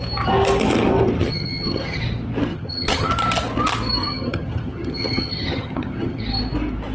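Crisp, hollow pani puri shells crackling and crunching as they are chewed and as fingers break holes in them. The crackles come in short bursts, the sharpest about a second in and again around three to four seconds in.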